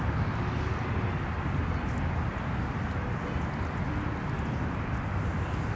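Steady low rumble of background noise, even throughout, with no distinct sound standing out.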